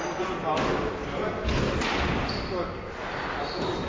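Squash ball struck by rackets and hitting the court walls during a rally: three sharp hits, the last two close together, ringing in the enclosed court.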